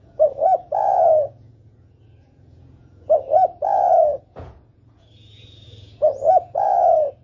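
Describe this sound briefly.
Spotted dove cooing, a call the title gives as a female calling for a male.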